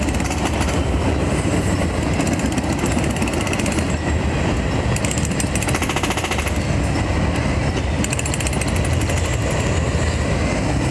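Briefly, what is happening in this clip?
Herzog ballast hopper cars rolling past close by: a steady, loud, dense rattle and clatter of steel wheels on the rails.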